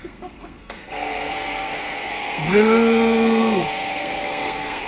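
Foam-wash pressure sprayer starting suddenly about a second in and running steadily, a motor whine over the hiss of foam spraying onto the car. Around the middle a person's voice holds one long note for about a second over it.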